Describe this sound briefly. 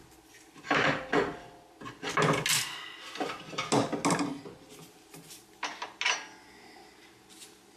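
Metal suspension parts knocking and clanking as a BC Racing coilover is worked into a car's front wheel well beside the steering knuckle.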